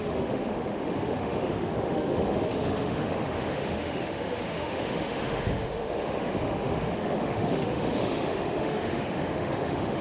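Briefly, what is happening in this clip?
Sea surf washing over the rocks at the water's edge.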